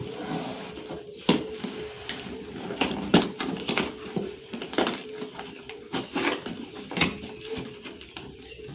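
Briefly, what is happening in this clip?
Packing tape being picked at and ripped off a cardboard box, with irregular sharp tearing clicks and the scraping and rustling of the cardboard being handled.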